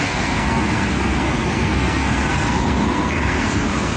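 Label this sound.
traffic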